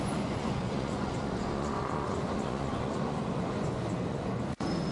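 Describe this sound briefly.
Street traffic noise, a steady roar of vehicles.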